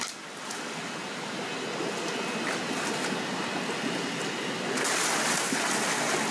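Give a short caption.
Water splashing and churning in a shallow tiled holding pool as large fish thrash and are hauled out by hand.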